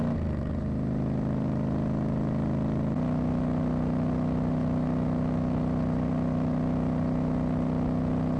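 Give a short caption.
Triumph Scrambler 1200 XC's 1200 cc parallel-twin engine pulling along at road speed, heard from the rider's seat.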